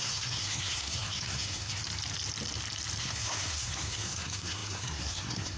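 Coconut oil sizzling and crackling steadily in a nonstick frying pan where spiced fish has just been pan-fried, with a few faint ticks, easing off a little toward the end.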